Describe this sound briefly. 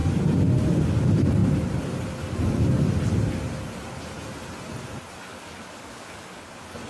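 Steady rain with thunder.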